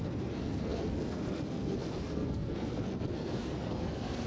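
Steady wind rumble on the microphone from a moving boat, mixed with boat and water noise.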